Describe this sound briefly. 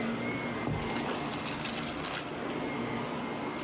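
Shark upright vacuum cleaner running over carpet: a steady motor hum and whine.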